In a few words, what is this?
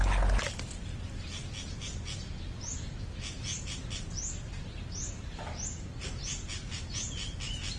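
pouring water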